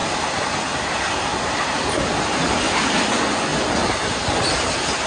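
Freight train of oil tank wagons passing close by at speed: a steady rumble and rattle of wheels on the rails, with a few faint clicks.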